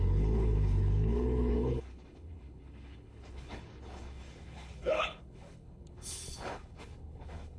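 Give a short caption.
Car engine running with its pitch rising and falling slightly.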